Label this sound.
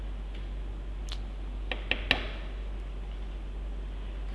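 clicks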